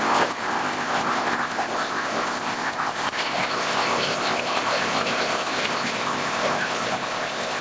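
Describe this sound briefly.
Steady rush of flowing water, like a stream.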